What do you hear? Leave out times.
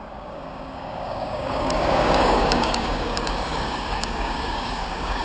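A CrossCountry Voyager diesel multiple unit runs past close by.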